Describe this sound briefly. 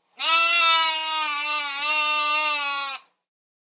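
A fishing cat growling in rough bursts.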